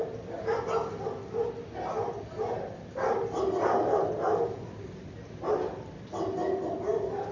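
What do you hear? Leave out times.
Several dogs barking and yipping at once in shelter kennels, with overlapping barks that keep up without a break.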